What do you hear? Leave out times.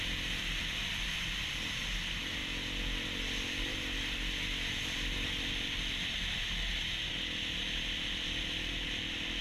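Dirt bike engine running steadily at cruising speed on a gravel road, its note rising and falling slightly with the throttle, over steady wind and road noise.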